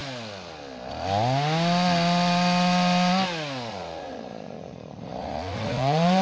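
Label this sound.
chainsaw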